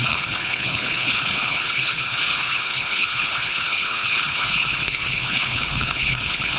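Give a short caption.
Sikorsky HH-60 Pave Hawk helicopter in flight, heard from a camera mounted outside the fuselage: a steady rushing noise of engines, rotors and passing air, with a thin constant whine through it.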